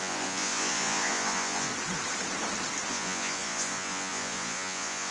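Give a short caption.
Steady rain falling, an even hiss with a few faint drip-like ticks.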